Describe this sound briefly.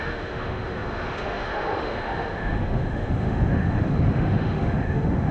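Mitsubishi F-2 fighter's single F110 turbofan on landing approach, with a high jet whine that rises slightly.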